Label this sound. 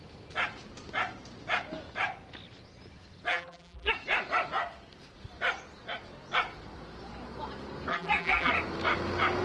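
dog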